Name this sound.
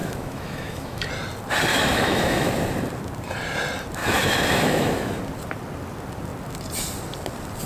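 blowing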